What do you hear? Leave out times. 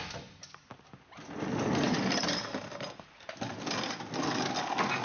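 Pneumatic air tool running in rattling bursts.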